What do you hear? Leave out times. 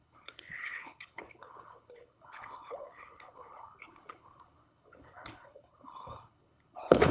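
Close handling noise from a spinning rod and reel: scattered small clicks and rustles.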